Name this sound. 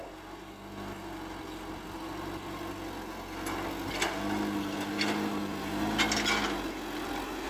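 dump truck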